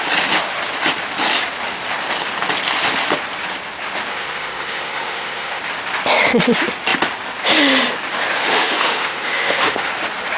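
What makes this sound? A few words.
paper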